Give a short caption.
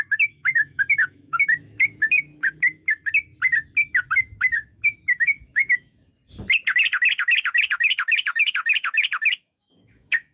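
Yellow-vented bulbul singing.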